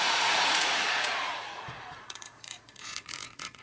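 Electric heat gun blowing hot air onto a nylon line to soften it, then switched off about one and a half seconds in, its fan winding down with a falling tone. Light clicks and rattles follow as the line and fitting are handled in a bench vise.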